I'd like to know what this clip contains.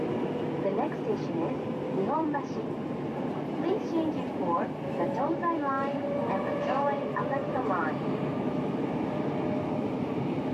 Announcement train accelerating Tokyo japan next station Nihombashi edlarez vsnr
PA Announcement, train accelerating sound recorded inside the wagon, departing Train next station Nihombashi Tokyo japan edlarez vsnr.
announcement, depart, departing-train, japan, next-station, nijonbashi, pa, station, Subway, tokyo, train